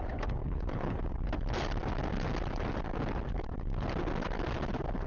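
A car running off the road and bouncing through snow and brush: loud rumbling noise with many knocks and scrapes against the body.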